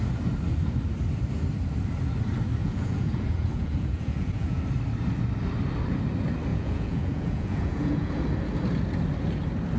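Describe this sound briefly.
Passenger coaches rolling past, their wheels clicking over the track.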